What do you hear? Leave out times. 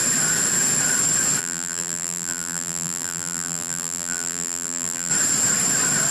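Steady, high-pitched drone of insects in the forest canopy, holding one shrill tone throughout.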